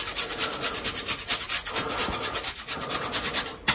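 A block of pecorino romano grated by hand over a plate: quick rasping strokes, several a second, stopping shortly before the end.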